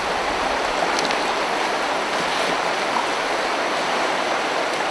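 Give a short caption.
A shallow river running steadily over stones and a small rapid: an even rush of water, with a few faint clicks.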